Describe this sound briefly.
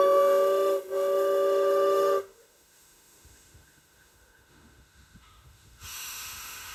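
A steam locomotive's multi-note chime whistle sounds two loud blasts.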